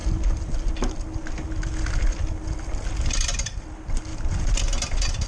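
Lime hire bike being ridden over pavement: a continuous low rumble of the ride with wind on the microphone, a steady hum that stops about three seconds in, and two short bursts of rapid clicking rattle around the middle.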